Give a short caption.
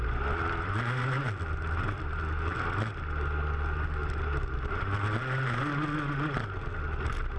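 Motocross bike engine heard up close from its rear fender, revving up and falling off again and again as the bike is ridden hard over rough ground, with a few sharp knocks from the bumpy ride.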